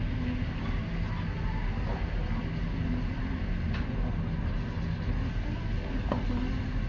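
Steady rumble of restaurant noise, with a faint murmur of voices in the background. A couple of light utensil clicks come about halfway through and again near the end.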